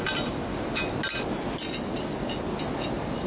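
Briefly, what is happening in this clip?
Steel spanner clinking and clicking against the nuts and studs as nuts are wound on and tightened on the turbocharger-to-exhaust-manifold flange.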